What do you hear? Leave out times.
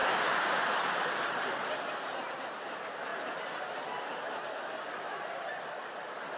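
A large theatre audience laughing.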